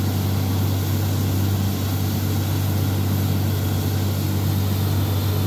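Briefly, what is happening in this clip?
Borewell drilling rig and its air compressor running steadily while compressed air blows water and mist out of the freshly drilled bore, a sign that the bore has struck water. A steady low drone with an even hiss of air and water over it.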